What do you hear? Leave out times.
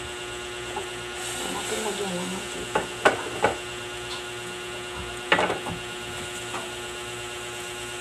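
Steady electrical hum made of a stack of even tones, with a few scattered short clicks and knocks.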